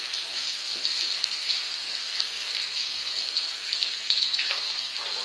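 Steady sizzling and crackling of shallots, garlic, chillies and tempe frying in oil in a pan. A few light knife taps on a cutting board sound near the end as a carrot is sliced.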